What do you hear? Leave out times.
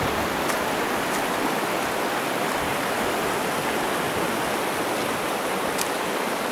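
Steady rush of a fast mountain creek running over boulders and riffles.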